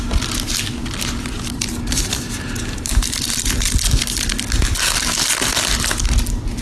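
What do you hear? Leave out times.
A foil wrapper of a 2016 Panini Diamond Kings baseball card pack being torn open and crinkled by hand.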